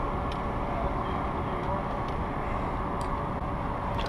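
Steady low rumbling background noise aboard a small boat, with a few faint clicks near the end.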